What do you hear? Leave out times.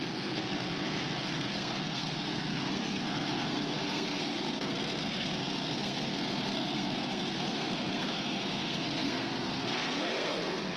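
A modified pulling tractor's engine running loud at high revs.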